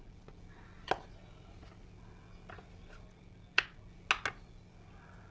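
Kitchen knife knocking on a wooden chopping board and cut potato pieces dropping into a stainless steel bowl: scattered sharp knocks and clicks. The loudest come as three close together about three and a half to four seconds in.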